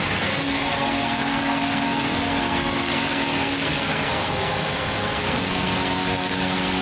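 Several cars driving slowly past on a wet street: steady engine hum and tyre noise on the wet road, with hum tones changing as one car follows another.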